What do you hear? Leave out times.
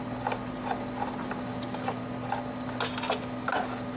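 Scattered small clicks and ticks of a hand screwdriver and the plastic fan housing being handled while the last screw of a DLP television's cooling-fan assembly is backed out, a few louder clacks among them, over a steady low hum.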